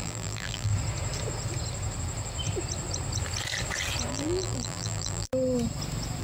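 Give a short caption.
A few faint, short whimpers from puppies, rising and falling in pitch, over a steady high insect drone with regular ticking.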